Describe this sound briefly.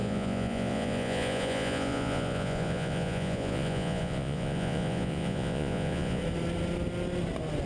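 Rotax racing-kart engine at full race pace.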